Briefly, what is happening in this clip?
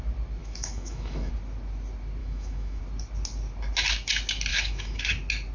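Plastic battery cover of a Wi-Fi door/window contact sensor being fitted and pressed back onto its plastic housing.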